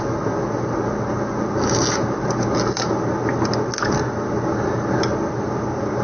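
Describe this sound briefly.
Adhesive tape being pulled from the roll, torn off and pressed around a model rocket's plastic nose cone shoulder: scattered short rips and crinkles.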